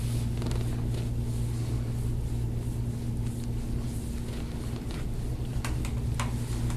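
Steady low mechanical room hum with a couple of faint sharp clicks about five and a half seconds in.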